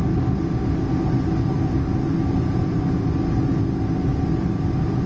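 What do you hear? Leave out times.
Cabin noise of a Boeing 747-400 in its climb after takeoff: the steady drone of its four jet engines and the airflow past the fuselage, heard from inside the cabin, with a low steady hum.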